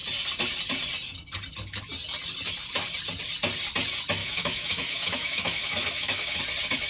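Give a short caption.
Wire whisk beating a thin, watery liquid in a stainless steel bowl, its wires rapidly clicking and scraping against the metal.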